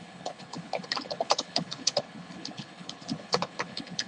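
Typing on a computer keyboard: a quick, irregular run of faint key clicks as a line of text is entered.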